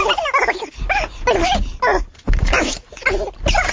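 Sped-up human voices giving short, high-pitched yelping cries and shouts, several a second, with a low thud about two and a half seconds in.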